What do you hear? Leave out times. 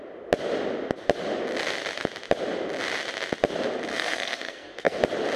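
Pyromax Alfa 25-shot, 20 mm fireworks cake firing.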